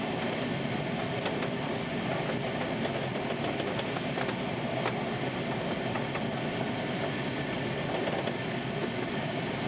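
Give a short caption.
Steady rush of airflow over a glider's canopy, heard inside the cockpit during final approach.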